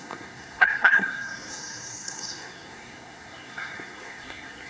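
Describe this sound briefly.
Wild turkey calling.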